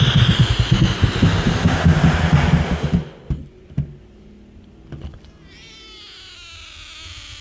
Sound effects > Objects / House appliances
Balloon Blow Up, Deflate, and Handling
I inflated a balloon, handled it to get some squeaking sounds. Then deflated it slowly with squeaking, and once more with a pbtpbthbp sound Recorded using an external Rode video shotgun mic on a Zoom H1essential recorder
squeak, air, squeaking, blowup, inflate, pressure, raspberry, deflate, balloon, inflating